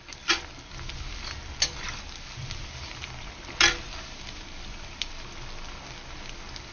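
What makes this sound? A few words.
deep frying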